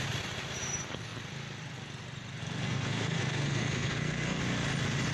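Two-wheeler engines running in slow traffic on a wet road: a steady engine hum over a haze of traffic noise, dipping quieter about a second in and picking back up at around three seconds.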